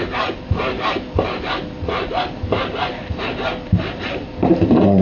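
A ceramic kitchen knife slicing raw squid into strips on a plastic cutting board. Each stroke cuts through the flesh and taps and scrapes the board, about three strokes a second.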